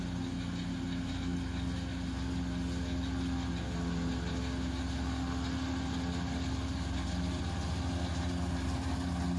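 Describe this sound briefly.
New Holland 1900 self-propelled forage harvester chopping hay, its 250 hp diesel engine and cutterhead running under load with the accompanying truck's engine, a steady heavy drone.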